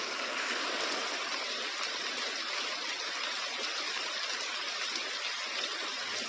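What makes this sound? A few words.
rain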